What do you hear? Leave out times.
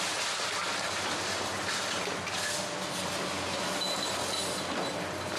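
High-reach demolition excavator's diesel engine running steadily while its hydraulic crusher jaws bite through a reinforced-concrete floor slab.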